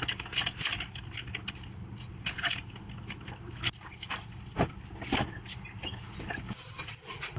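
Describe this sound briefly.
Hand ratchet clicking in quick runs as the 13 mm bolts on a BMW Z3 exhaust are driven, mixed with scraping of tools on metal.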